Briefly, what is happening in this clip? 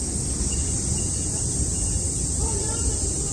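Outdoor ambience: faint, indistinct voices of people mixed with a steady high hiss and a low rumble, with no distinct events.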